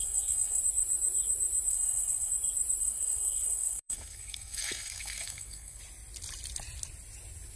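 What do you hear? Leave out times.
Steady, high-pitched buzzing of insects.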